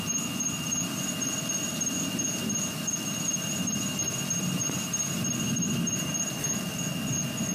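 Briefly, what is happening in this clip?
Night insects trilling steadily: a continuous high-pitched, rapidly pulsing trill with a steadier lower whine beneath it, over a low, wavering rumble.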